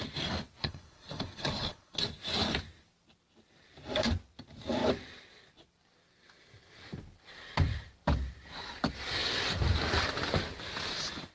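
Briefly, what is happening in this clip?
Irregular rubbing and scraping with scattered sharp clicks: hands working among the pedal-box parts under a car's dashboard, with the hand-held camera brushing and knocking as it moves.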